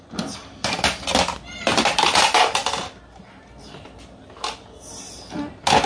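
Hard plastic parts of a toy aircraft playset clicking and knocking as they are opened and pressed. About one and a half seconds in there is a loud, high-pitched, voice-like sound lasting about a second.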